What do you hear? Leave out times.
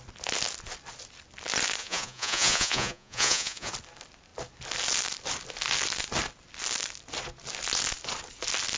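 Pink microfoam slime being stretched, folded and pressed by hand, its foam beads giving crackling, crinkly crunches.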